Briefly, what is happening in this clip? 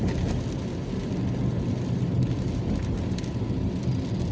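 A car driving on a wet road in rain, heard from inside the cabin: a steady low rumble of engine and tyre noise under the hiss of rain.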